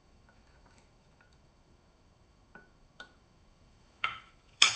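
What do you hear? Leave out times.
Wooden spoon stirring sauce in a glass measuring cup: scattered light clinks and ticks against the glass.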